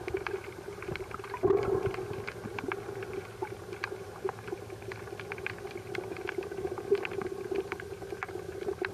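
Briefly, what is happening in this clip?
Underwater sound picked up by a submerged camera: a steady low hum with scattered clicks and crackles throughout, and a couple of louder knocks.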